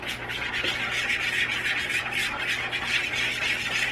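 A fork beating seasoned egg wash on a plate: quick, repeated scraping strokes of the fork against the plate.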